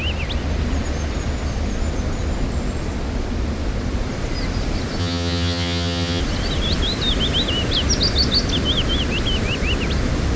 Mansbrook Wood, Woods Corner, East Sussex - Willow Warblers
Willow Warblers recorded at Mansbrook Wood near Wood's Corner, East Sussex. Tascam DR-05